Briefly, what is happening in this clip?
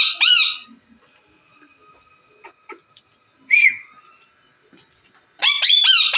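Rose-ringed (Indian ringneck) parakeets squawking in short harsh calls.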